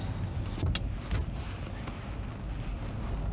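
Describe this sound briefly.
Car driving slowly, heard from inside the cabin: a steady low rumble of road and engine.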